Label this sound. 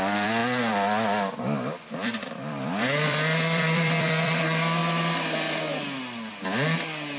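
motorcycle engine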